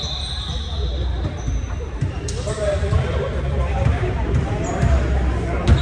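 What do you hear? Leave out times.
Basketball bouncing and players' footfalls on a hardwood court during a game, echoing in a large gym.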